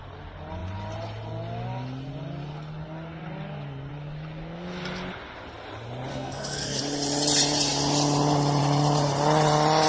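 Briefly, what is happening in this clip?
Rally-sprint car engines rising in pitch through the gears on a gravel track.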